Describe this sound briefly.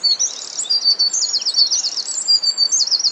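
Several small songbirds singing together: fast high trills and quick chirping notes overlapping without a break, over a faint steady hiss.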